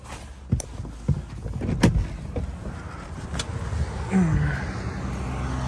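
A car's idling engine stops right at the start, followed by several sharp clicks and knocks from the car's door and fittings as the driver gets out after parking. A steadier rushing noise takes over in the last couple of seconds.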